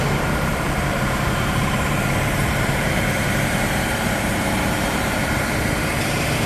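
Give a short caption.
DAF XF 95.430 tractor unit's 12.6-litre straight-six diesel engine idling steadily.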